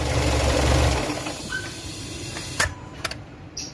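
Renault Symbol 1.2-litre petrol four-cylinder idling, then switched off about a second in, the running sound cutting out abruptly. Two short clicks follow near the end.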